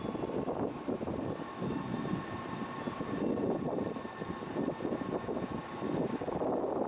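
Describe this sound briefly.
Tobu electric commuter trains at a station platform: rumbling with a steady electric hum.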